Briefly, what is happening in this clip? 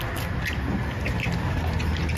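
Three young Dutch Shepherd puppies lapping milk from a foil pan: many small, irregular wet clicks and slurps.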